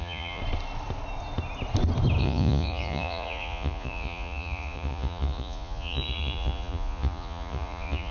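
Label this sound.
songbird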